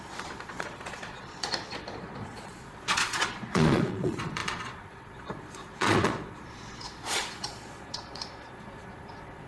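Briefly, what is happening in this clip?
Metal bolts and hand tools handled during engine assembly: scattered light clicks and taps.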